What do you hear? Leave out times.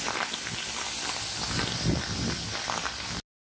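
The Giessbach mountain stream's waterfalls rushing and splashing steadily over rock ledges.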